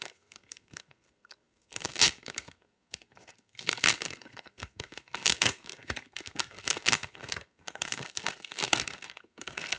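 Clear plastic squishy packaging bag crinkling and being torn open by hand, in irregular bursts with short pauses and a sharp loud rustle about two seconds in.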